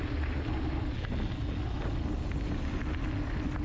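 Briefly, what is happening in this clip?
Wind rushing over a mountain biker's camera microphone while riding: a loud, steady rumble with a constant low hum underneath.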